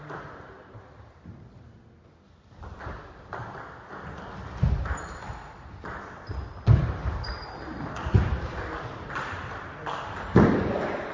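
Table tennis rally: the celluloid ball clicking sharply off the table and the rackets in a quick run of strikes, with a few louder, deeper thumps among them.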